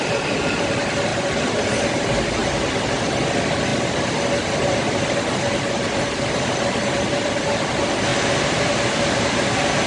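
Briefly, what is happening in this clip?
Metro train approaching through the tunnel.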